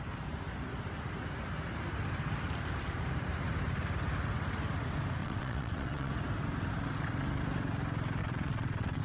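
A motor engine running steadily, with a low rumble that grows louder over the last few seconds.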